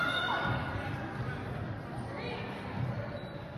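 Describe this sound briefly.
Basketball dribbled on a hardwood gym floor, a run of low thumps echoing in a large hall, mixed with players' and spectators' voices.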